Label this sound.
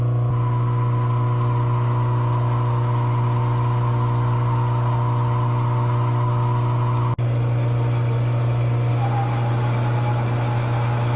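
metal lathe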